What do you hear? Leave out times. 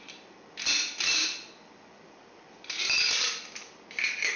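Ice rattling and clinking against the metal of a cocktail shaker in several short bursts as the shaker is jiggled to pour out the last of the drink.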